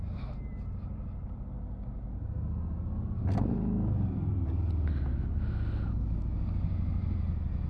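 Motorcycle engine idling steadily, growing louder after a single knock about three seconds in.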